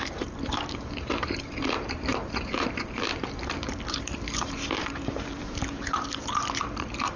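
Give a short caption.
Close-miked biting and chewing of moist, sauced chicken.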